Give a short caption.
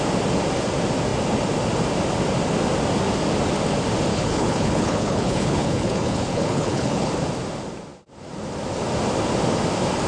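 Ocean surf washing steadily as one constant rushing noise.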